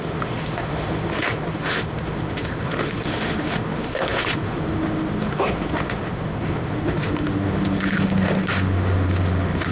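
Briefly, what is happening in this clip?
A person chewing and biting lemon and lime wedges, rind and all, close to the microphone.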